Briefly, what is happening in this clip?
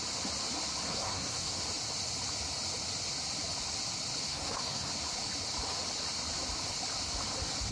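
River water running in a rocky pool, with soft splashes of a person wading and swimming, over a steady high hiss.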